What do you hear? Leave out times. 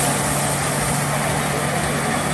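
Warmianka threshing machine running at speed under flat-belt drive while sheaves are fed into its drum: a loud, steady mechanical drone with an even hum.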